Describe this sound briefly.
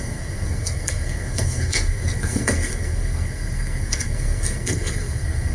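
Hobby knife tip pricking and popping small rectangles out of a laser-cut disc on a cutting mat: faint, scattered light clicks and ticks.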